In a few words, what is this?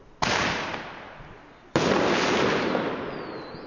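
fireworks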